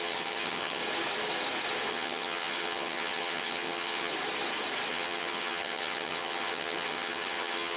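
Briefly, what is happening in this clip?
Horizontal bandsaw, tilted up to work as a vertical saw, running with its blade cutting through a thin-walled metal tube that is turned by hand into the blade.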